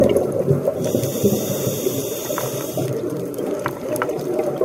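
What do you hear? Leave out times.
Scuba regulator breathing heard underwater: short hissing inhalations through the regulator alternate with longer bubbling exhalations, three of them.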